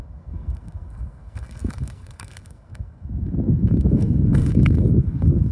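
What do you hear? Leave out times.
Shoes crunching and scuffing on gritty asphalt roof shingles.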